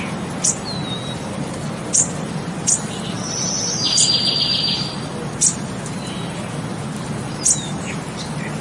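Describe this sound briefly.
Birds singing.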